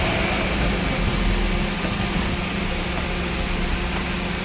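Steady background noise with a low, even hum and no distinct handling clicks or knocks.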